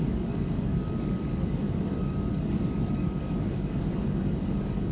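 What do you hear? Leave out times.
Cabin noise of an Airbus A340-500 in its climb after takeoff: its four Rolls-Royce Trent 500 engines and the airflow make a steady, low rumble heard inside the cabin, with a faint high whine above it.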